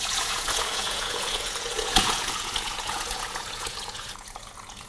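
Chicken broth poured from a stainless steel stockpot into a metal strainer set in a large stainless bowl: a steady splashing pour that tapers off toward the end, with a single sharp clink of metal about two seconds in.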